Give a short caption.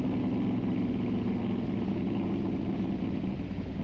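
Cobra replica's 427 FE side-oiler V8 on eight-stack Weber carburetors running while driving.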